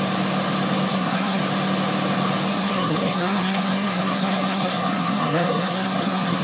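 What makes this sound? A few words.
wood chipper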